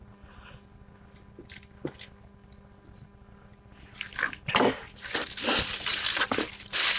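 A few faint clicks, then a sharp crack about four and a half seconds in, followed by repeated scraping and crumpling of a cardboard sheet being pushed and folded into place.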